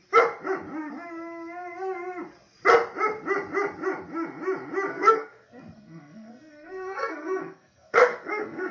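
Puppy howling and complaining in four long, drawn-out calls, each starting sharply. The second call wavers in quick pulses and the third is quieter. It is a protest at being made to eat food with its medicine in it.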